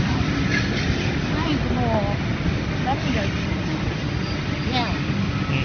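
A steady low rumble of outdoor background noise, with faint, indistinct voices over it a few times.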